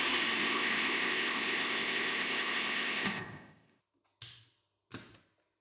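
Countertop electric blender running steadily, blending a runny flour-and-water batter, then switched off about three seconds in, its motor winding down with a falling pitch. Two sharp clicks follow, under a second apart.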